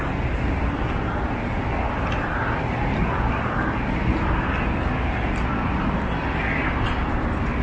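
Steady rumble of city street traffic, with faint light clinks from keys hanging at the walker's waist.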